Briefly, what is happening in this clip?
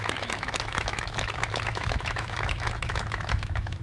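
Audience applauding.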